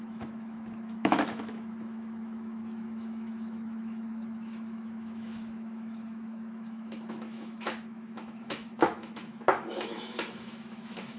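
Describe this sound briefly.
A flat-screen TV being handled and shifted into place by hand.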